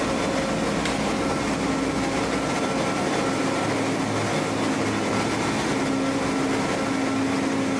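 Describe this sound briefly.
Running engine-room machinery of an LNG carrier with dual-fuel diesel-electric propulsion: a loud, steady roar carrying a constant low hum and a fainter higher whine.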